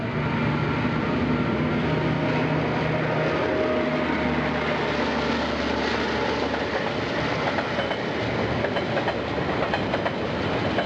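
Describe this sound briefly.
KiwiRail DL class diesel-electric locomotive passing with a log train.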